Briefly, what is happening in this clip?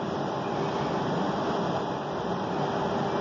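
Industrial processing machinery running steadily: a dense, even mechanical noise with a faint steady hum underneath.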